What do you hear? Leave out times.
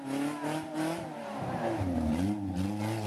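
Off-road buggy engine revving hard in repeated rises and falls while the buggy is hauled out of deep mud on a tow strap.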